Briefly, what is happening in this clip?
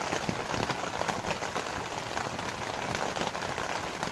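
Steady rain falling: an even hiss with many sharp drop ticks scattered through it.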